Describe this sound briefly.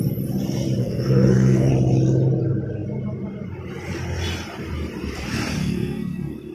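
Motor vehicles passing close by on a road.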